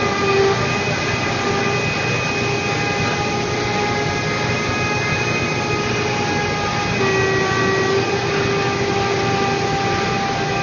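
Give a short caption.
Factory machinery in a paper lamination plant giving a steady pitched whine with several overtones.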